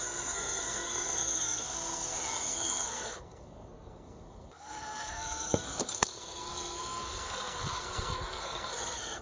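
Small N20 gear motor with a 1:200 gearbox whirring as it turns an 8 mm lead screw, working a homemade linear actuator that raises and then lowers a toy excavator arm. It makes one steady run of about three and a half seconds, stops for about a second and a half, then runs again for about four and a half seconds, with a couple of sharp clicks early in the second run.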